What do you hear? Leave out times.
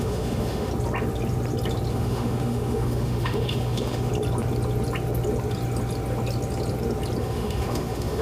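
Water trickling and dripping in an aquarium: many small scattered plinks over a steady low hum.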